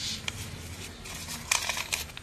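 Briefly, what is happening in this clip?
Thin polythene nursery bag crinkling and rustling as it is peeled away from a soil root ball, with a few soft clicks, over a low steady hum.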